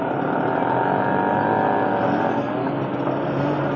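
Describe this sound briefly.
Dense road traffic at close range: engines of auto-rickshaws, cars and motorcycles running and moving past in a jam.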